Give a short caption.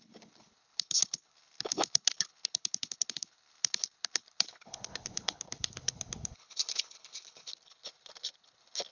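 Hatchet strikes on wood, driving stakes and pegs into a log shelter frame, in several separate runs of sharp knocks.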